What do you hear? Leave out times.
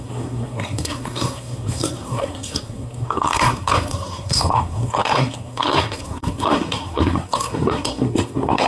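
Close-miked eating.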